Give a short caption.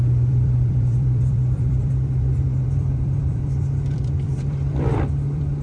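Steady low drone of a car's engine and tyres heard inside the cabin while driving on a snow-covered road.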